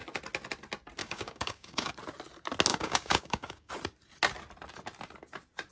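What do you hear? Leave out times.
Paper seed packets being torn open, crinkled and shaken, in irregular bursts of rustling with short pauses between.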